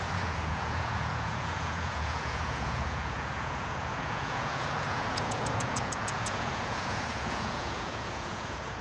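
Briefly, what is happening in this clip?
Steady outdoor background hiss and rumble.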